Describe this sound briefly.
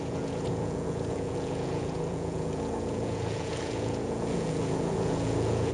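A boat engine runs steadily at constant revs.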